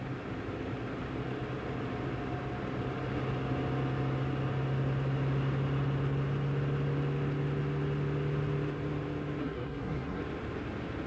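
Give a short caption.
Austin-Healey Sprite's tuned 1275cc four-cylinder engine, fitted with a large-bore exhaust, running hard under load, heard from inside the cabin over a steady hiss.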